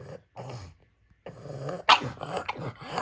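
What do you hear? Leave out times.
A pug making a string of short grumbling, growl-like vocal sounds in irregular bursts.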